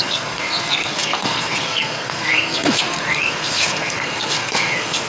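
Tennis rally: a few sharp racket-on-ball hits a second or two apart, the loudest about two and a half seconds in. Birds chirp throughout.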